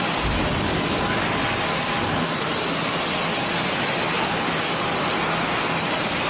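Steady factory-floor background noise: an even hiss at constant level with a faint low hum under it.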